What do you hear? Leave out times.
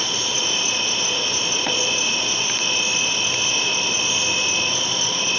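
Crickets singing at night, several steady high trills at different pitches at once.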